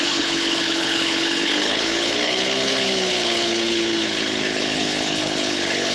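Vintage Scott motorcycle's water-cooled two-stroke twin-cylinder engine running, revved up once and eased back about one and a half to two and a half seconds in, then running steadily as the bike moves off.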